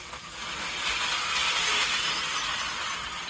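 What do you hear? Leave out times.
Model steam locomotive running on three-rail O gauge track: a steady whirring clatter of motor and wheels. It fades, swells briefly.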